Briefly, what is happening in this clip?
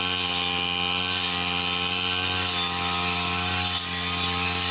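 Backpack brush cutter's engine running at a steady high speed while cutting tall wet grass.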